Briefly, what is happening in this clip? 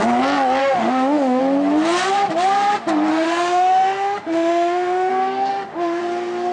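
Porsche 911 GT3 rally car's flat-six engine driven hard on a stage, its pitch repeatedly climbing high and dropping sharply at each gear change, with swoops down and back up as it brakes and accelerates again.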